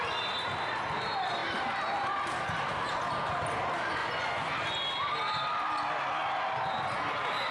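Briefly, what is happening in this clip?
Din of a crowded indoor volleyball tournament hall: many indistinct overlapping voices of players and spectators, with volleyballs being hit and bouncing on the court floor.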